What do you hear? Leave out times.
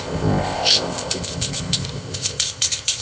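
Hand-held vegetable peeler scraping strips off a cucumber: a quick, irregular series of light scraping clicks.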